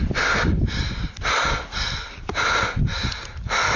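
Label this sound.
breathing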